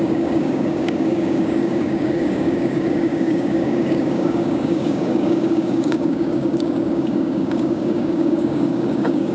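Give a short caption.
Boeing 767 cabin noise on descent: a steady roar of jet engines and airflow past the fuselage, with a strong low hum, unchanging throughout.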